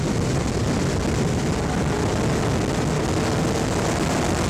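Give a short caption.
Race car's 5.3-litre GM LS V8 (LM7) running hard under heavy wind rush at the roof.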